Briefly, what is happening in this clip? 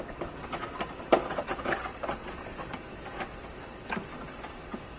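Metal tools and engine parts clicking and tapping at irregular intervals as a mechanic works by hand on an opened-up car engine, over a steady background hiss.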